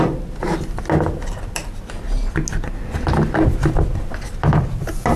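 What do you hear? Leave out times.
Scattered light clicks and rustles as a small brushed DC motor with its wire leads is handled and fitted into a plastic tool housing: plastic and metal parts tapping and clicking against each other.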